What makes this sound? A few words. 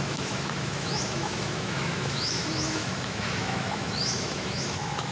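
bird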